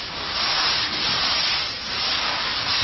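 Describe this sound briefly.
Hand sanding with a sanding block on hard polyester primer surfacer over a fuselage plug.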